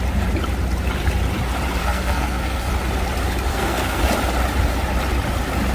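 Small waves washing against breakwater rocks: a steady, even wash of water noise with a low rumble underneath.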